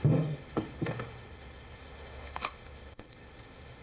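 Handling of machined aluminium parts on a workbench: one loud knock near the start, two softer knocks just after, and a single sharp click a little past halfway.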